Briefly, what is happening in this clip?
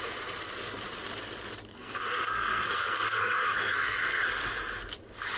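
Slow, deep breaths in and out of a plastic bag held over the nose and mouth, the thin plastic crinkling as it fills and empties.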